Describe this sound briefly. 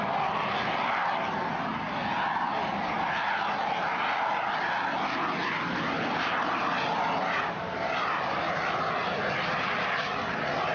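F/A-18 Hornet's twin jet engines running loud and steady as the fighter flies past overhead.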